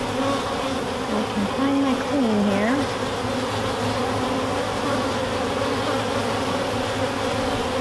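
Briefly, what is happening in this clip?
Honeybees buzzing steadily in a dense hum over an open hive as a frame covered in bees is lifted out.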